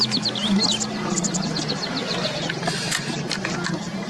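Small birds chirping, a quick run of short downward-sweeping chirps, with a few sharp clicks and a low steady hum underneath.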